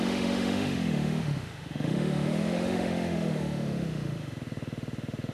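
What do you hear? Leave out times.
Hard enduro dirt bike engine revving up and falling back again and again as the bike is stuck on a steep climb and being pushed by helpers.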